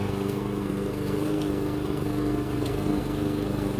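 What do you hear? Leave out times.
Walk-behind gasoline lawn mower engine running steadily while the mower is pushed through grass, cutting it.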